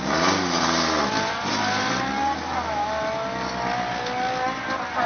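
Rally car engine heard from inside the cabin, revved for the launch from the start line with a burst of tyre noise as it pulls away, then accelerating hard through the gears, its pitch rising and dropping at a gear change about two and a half seconds in and again near the end.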